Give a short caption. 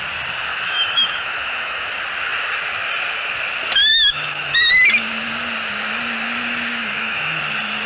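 Bald eagle calls.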